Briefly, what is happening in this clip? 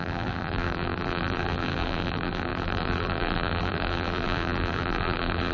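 Steady wind rush and road noise of a vehicle travelling along a paved road, heard through wind buffeting on the microphone.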